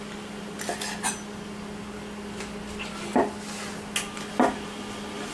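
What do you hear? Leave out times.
A kitchen knife knocking on a cutting board while trimming wood ear mushrooms: a few sparse, sharp taps.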